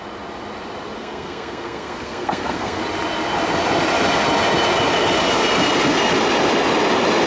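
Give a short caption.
Diesel-hauled container freight train growing louder as it approaches, with a sharp click just before it arrives.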